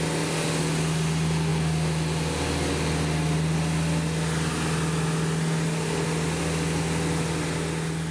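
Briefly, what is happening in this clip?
Elgin Pelican street sweeper's engine running steadily.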